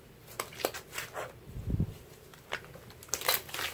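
Slime being squeezed and pressed by hand, giving off irregular sticky clicks and pops, sparse at first and coming in a quicker cluster near the end.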